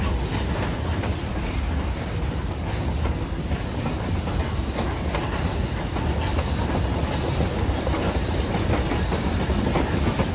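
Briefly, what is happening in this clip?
Heritage train heard from an open carriage on the move: a steady rumble of wheels running on the track.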